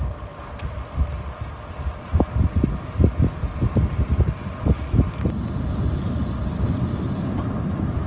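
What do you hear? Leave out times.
Wind buffeting the microphone over a low steady rush of road noise, as from riding.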